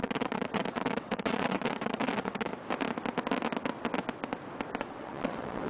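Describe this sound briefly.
Aerial firework shells bursting in a rapid, continuous barrage of bangs.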